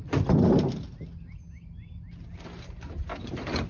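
Salvaged camper parts being dragged and shifted in a scrap pile: a loud scraping clatter about half a second in, and a quieter rustling scrape near the end. A bird chirps several short notes in between.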